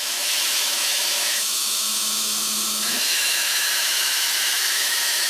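Belt sander grinding a steel bowie-knife blank to its rough profile: a loud, steady hiss of the abrasive belt on metal. Between about one and a half and three seconds in, a low hum and a higher tone stand out in it.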